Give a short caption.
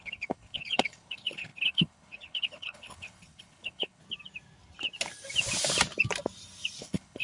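A brood of week-old broiler chicks peeping constantly in short, high, rapid peeps.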